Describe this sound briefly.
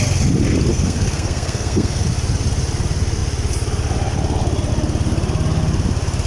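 Motorcycle engine running with a steady low pulsing hum.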